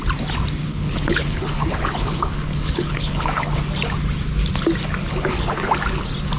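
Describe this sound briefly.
Paddle strokes in calm river water around a stand-up paddle board: irregular drips, small splashes and light knocks.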